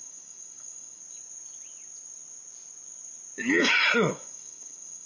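Crickets chirring in a steady high band throughout. About four seconds in, a man lets out a sudden, loud two-part burst from his nose and mouth, a sneeze or cough.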